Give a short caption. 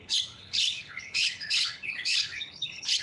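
Javan myna singing: long runs of loud, rapidly repeated notes and fast chattering trills, broken by brief pauses.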